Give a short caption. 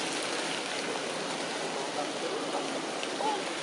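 Steady hiss of rain falling on tree foliage.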